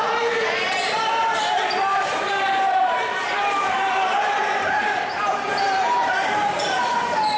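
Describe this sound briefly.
Basketball game in play in a gym: a basketball bouncing on the hardwood court, with many voices from the crowd and benches shouting and talking, echoing in the large hall. The level holds steady throughout.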